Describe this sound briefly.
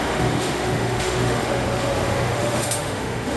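Steady gym background noise: a continuous low hum and rumble.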